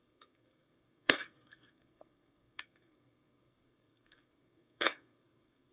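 Sharp clicks and snaps of fingernails picking at the tape sealing a small cosmetics box: a loud click about a second in, a faint one a little later, and another loud one near the end.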